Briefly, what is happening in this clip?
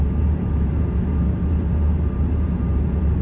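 Steady cabin drone of a Bombardier CRJ200 regional jet in flight at altitude, heard inside the cabin. Its two rear-mounted General Electric CF34 turbofans and the passing air give a deep rumble with a couple of faint steady hum tones.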